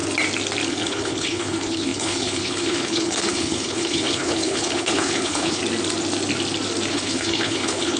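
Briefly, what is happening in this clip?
Whole green chillies frying in hot oil in a kadhai: a steady sizzle with scattered pops and crackles.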